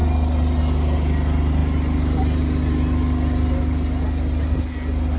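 An engine running steadily at constant speed: a loud, even low hum with a few steady tones above it.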